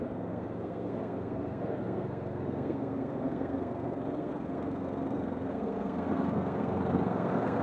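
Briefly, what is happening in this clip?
Wolf petrol rotary lawn mower running steadily while being pushed across grass, its engine note swelling and dipping slightly with the load.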